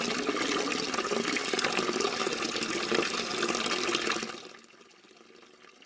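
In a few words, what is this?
pouring liquid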